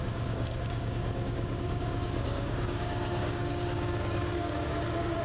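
Canadian Pacific diesel-electric locomotive leading a double-stack intermodal freight train past at close range: a steady engine drone with a strong low hum, getting a little louder near the end as the container cars start rolling by.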